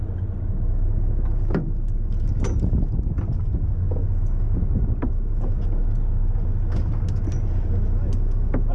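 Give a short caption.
Sportfishing boat's engine running with a steady low rumble.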